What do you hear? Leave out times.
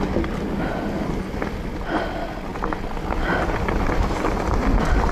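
Mountain bike riding down a dirt trail: wind buffeting the microphone over tyre noise, with scattered clicks and rattles.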